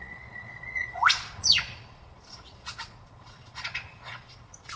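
Lyrebird singing a varied string of calls: a held whistle, then two loud upward-sweeping notes, then short scattered notes and a fast chattering run near the end.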